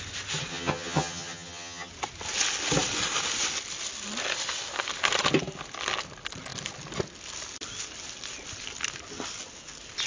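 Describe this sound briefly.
Crinkling and rustling of a butter block's wrapper being peeled open by plastic-gloved hands, in several irregular bursts.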